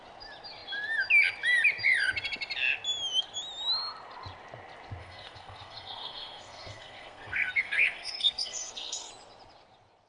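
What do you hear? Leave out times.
Songbirds singing in four bouts of quick, high warbling chirps, with a faint steady background hiss.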